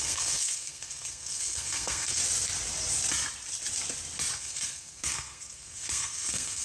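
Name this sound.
wood chopping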